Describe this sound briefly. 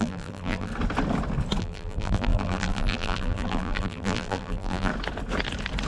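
Mountain bike rolling over a trail of loose stones: knobby tyres crunching and clattering on the rocks and the bike rattling, over a steady low rumble.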